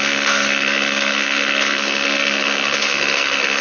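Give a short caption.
Woodmaster 18-inch planer-molder running steadily at a slow feed, its steel profile knives cutting a molding profile into a curved trim blank, with the dust collector running.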